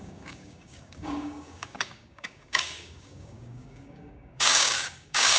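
A few plastic clicks and knocks as the saw is handled, then the ONEVAN 8-inch brushless cordless pruning saw run twice in short bursts near the end, its motor and chain whirring for about half a second each time.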